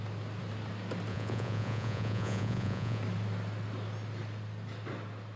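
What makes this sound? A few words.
noise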